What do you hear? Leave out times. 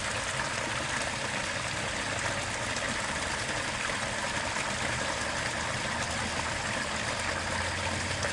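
Steady splashing rush of water tumbling down a small garden-pond waterfall, with a faint low hum underneath.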